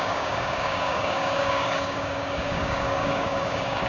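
Combine harvester running steadily while harvesting standing corn: a constant machine drone with a held whine over it. There is a short click just after the start.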